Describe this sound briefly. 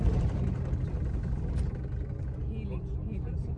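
Steady low rumble and droning hum of a moving vehicle, heard from inside the passenger cabin, with the hum's pitch shifting slowly as the vehicle travels.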